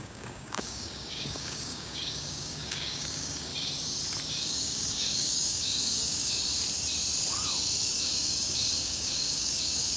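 A chorus of shrilling insects, a high steady drone pulsing about twice a second, growing louder over the first few seconds and then holding steady. A single sharp click a little under a second in.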